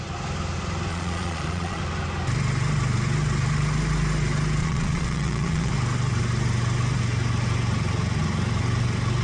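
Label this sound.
car engine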